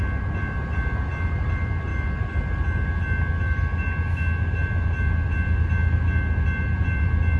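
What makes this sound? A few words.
freight train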